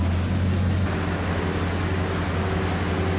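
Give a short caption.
Car engines running at low revs in slow street traffic.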